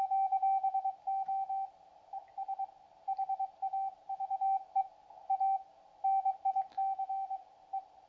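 Morse code (CW) received on the 40 m band by a QRP-Labs QCX-Mini transceiver and played through a small loudspeaker: a single steady beep keyed in quick dots and dashes over faint band hiss, spelling out 'TNX FER … HAVE A NICE DAY'. The signal rises and falls in strength with QSB fading.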